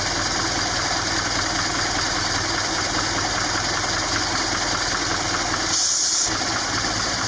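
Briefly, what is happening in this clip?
Classic Mini's A-series engine idling steadily, with five short hisses of an aerosol spray aimed where the SU HS4 carburettor meets the inlet manifold and the manifold meets the cylinder head. The spray is hunting for air leaks, and it shows a leak on the manifold face.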